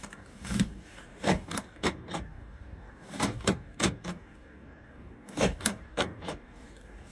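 Volkswagen Polo door locks clicking and clunking as the key is turned back and forth in the freshly repaired lock cylinder, in about five quick groups of clicks: the repaired cylinder is now working the lock.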